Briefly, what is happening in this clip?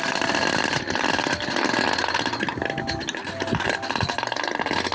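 Plastic toy bowling pins rattling and scraping against a metal chain-link fence: a dense, continuous clatter of rapid small clicks.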